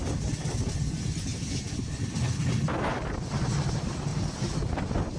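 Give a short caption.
Passenger train running along the line, heard from an open coach doorway.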